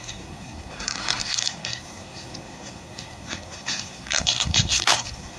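Sweetcorn husks being torn and stripped off a cob by hand: quiet leafy rustling and tearing, then a quick run of crackles about four seconds in, ending in a sharp snap.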